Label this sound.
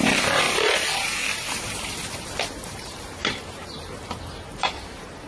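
spilling water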